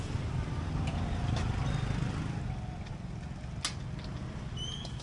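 Street noise: a steady low rumble of road traffic, with one sharp clink of a metal spatula against a wok about four seconds in and a brief high squeak near the end.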